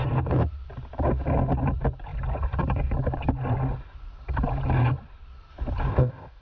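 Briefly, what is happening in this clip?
Water splashing and rushing close to the microphone from paddle strokes and foamy whitewater as a stand-up paddleboard is paddled out through the surf.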